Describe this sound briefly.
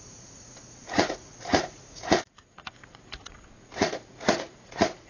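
G&G FN F2000 bullpup airsoft electric rifle firing.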